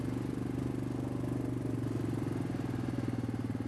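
Sport ATV (quad bike) engine running at a steady, unchanging speed as it is ridden along a dirt track.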